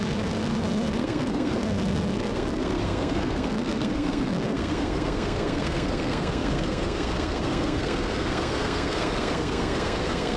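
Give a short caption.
Motorcycle engine running at road speed, its note drifting up and down with the throttle, under heavy wind rush on the camera microphone. Loud and continuous throughout.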